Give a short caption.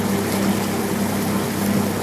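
Motorboat engine running steadily, a constant low hum, with water rushing along the hull.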